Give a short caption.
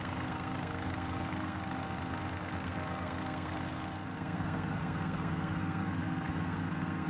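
Gas-engine inflator fan running steadily at the mouth of a hot air balloon, blowing cold air into the envelope.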